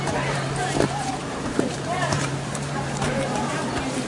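Footsteps climbing concrete steps, with a couple of sharper steps about one and two seconds in, under indistinct voices of people nearby and a steady low hum.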